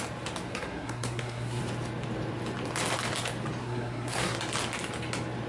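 Crinkly plastic snack bag rustling in bursts as a hand reaches in for corn and rice puffs, over a low steady hum.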